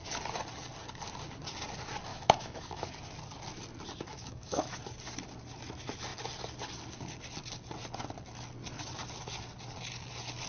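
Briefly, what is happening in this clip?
Cardstock and ribbon rustling and crinkling as hands fold a small paper box closed and tie a ribbon around it, with scattered small taps and clicks.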